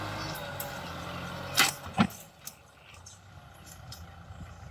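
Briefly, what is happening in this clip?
Kubota M6040SU tractor's diesel engine running steadily under load while pulling a disc plough through the soil.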